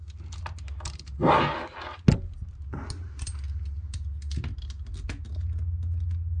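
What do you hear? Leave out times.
Full-chisel saw chain clicking and rattling as its drive links are worked back and forth in the groove of the chainsaw guide bar, testing how loosely the chain fits. The rapid small metallic clicks run over a steady low hum.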